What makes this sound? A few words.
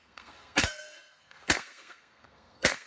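gunshots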